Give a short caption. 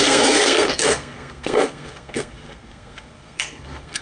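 A bite into a ripe watermelon wedge.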